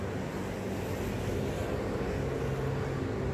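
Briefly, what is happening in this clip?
Steady city street traffic noise.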